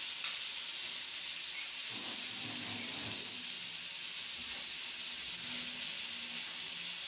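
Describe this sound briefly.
Chicken pieces frying in hot oil in a pan, a steady high sizzle. A few knocks and scrapes of a spatula against the pan as the pieces are turned.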